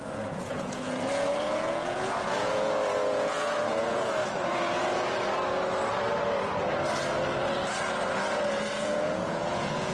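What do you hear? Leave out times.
Maserati GranTurismo race cars' V8 engines running hard through a bend, the engine note rising and falling over and over as the drivers work the throttle through the corner.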